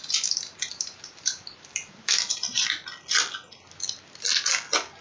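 Foil football-card pack being torn open and crinkled by hand: irregular crackling rustles, loudest about two seconds in and again near the end.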